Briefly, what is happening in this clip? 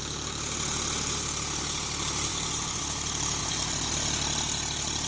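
Swaraj 735 FE tractor's three-cylinder diesel engine running steadily under load, driving a paddy-hulling mill. The mill's steady rushing noise is mixed in with the engine.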